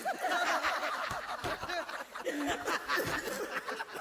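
A group of men laughing and chuckling together, many voices at once, breaking out suddenly at the start.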